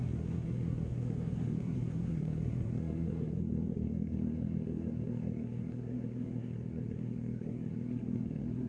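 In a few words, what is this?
motorcycle engine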